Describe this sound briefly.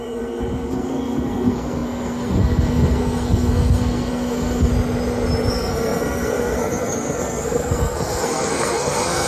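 Turbine engine of a radio-controlled Tomahawk F-86 Sabre scale jet on a low approach to landing: a steady jet whine with a thin high whistle that climbs slowly in pitch.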